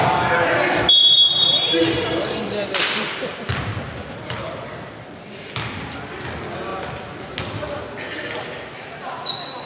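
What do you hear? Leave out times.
Basketball play echoing in a sports hall: players' shouts, a ball bouncing on the wooden court, and short high sneaker squeaks.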